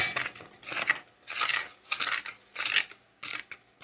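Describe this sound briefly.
A metal utensil stirring a stiff flour, water and chocolate-syrup batter in a stainless steel pot.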